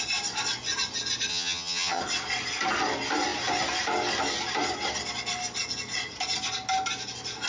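A metal utensil stirring and scraping a thickening brown sauce around a skillet in irregular strokes.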